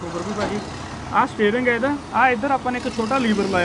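A person speaking over a steady low rumble.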